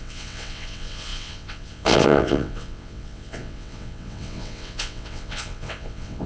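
Handling noise while repotting a tree: one short, loud scraping knock about two seconds in, then a few light clicks and taps.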